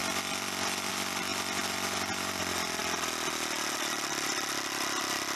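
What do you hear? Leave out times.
Super Custom .52 four-stroke model aircraft engine running with its propeller spinning, now with good compression after its broken valve adjustment screw was replaced.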